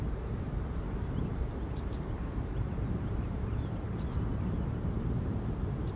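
Outdoor ambience: a steady low rumble, with a thin high whine that breaks off a few times and scattered faint short chirps.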